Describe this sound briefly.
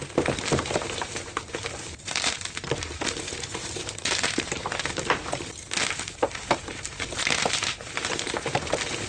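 Blocks of gym chalk being crushed, a dense run of dry, crumbly crunches one after another, broken by a couple of abrupt short gaps.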